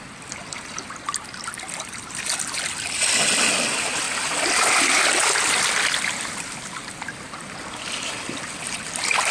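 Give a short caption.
Small lake waves lapping and trickling over stones in shallow water at a rocky shore.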